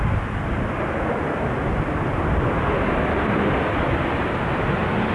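Jet engines of a SunExpress airliner, a steady rushing noise over a low rumble.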